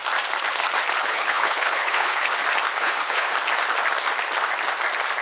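Audience applauding loudly, a dense, steady clapping of many hands.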